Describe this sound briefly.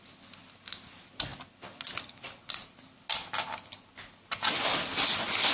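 Small plastic building bricks (Lego and Mega Bloks) clicking and clattering as they are handled, set down on a wooden table and pressed together, in many short separate clicks.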